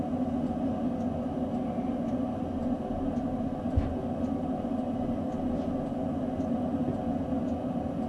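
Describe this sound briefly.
Steady electrical hum inside the driver's cab of a Hamburg S-Bahn electric train standing at a platform.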